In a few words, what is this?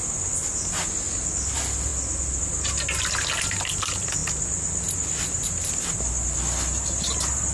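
frying fish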